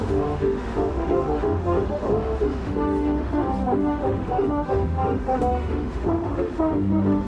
Zwei Strassenmusiker am Eingang zur U-Bahnhaltestelle Eberswalder Straße